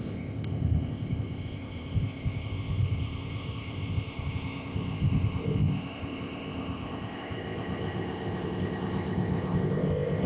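Elizabeth line Class 345 electric multiple unit pulling away from the platform: the electric traction whine climbs steadily in pitch as it gathers speed, over a rolling rumble of wheels on rail.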